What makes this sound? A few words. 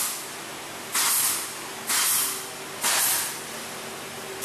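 test chamber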